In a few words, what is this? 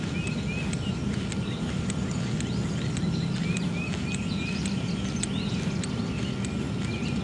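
bird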